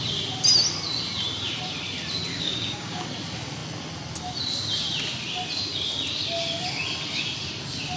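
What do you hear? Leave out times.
Outdoor ambience of several birds chirping and trilling, calls overlapping throughout.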